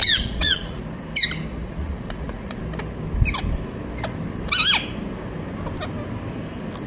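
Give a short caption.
Rose-ringed parakeet giving short, high-pitched squawks, each falling in pitch, some single and some in quick runs of three or four.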